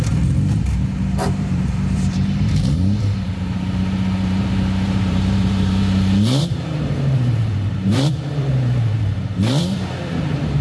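A 1967 Jaguar E-Type 4.2's straight-six engine running through a new stainless-steel Tourist Trophy exhaust, heard at its twin tailpipes and echoing in an underground parking garage. It idles, is raised to a higher speed and held there about two and a half seconds in, then is blipped four times about a second and a half apart, each rev rising sharply and falling back.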